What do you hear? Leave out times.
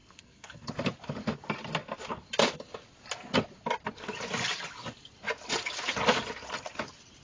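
Irregular clicks and knocks of a slow-jigging rod and reel being worked aboard a small fibreglass boat.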